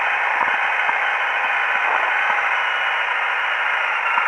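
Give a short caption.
Honda CRF250L's single-cylinder four-stroke engine running under way on a bumpy dirt track. It sounds thin and narrow, with the lows and highs missing, its pitch drifting slowly up and down with the throttle, and small knocks from the rough ground.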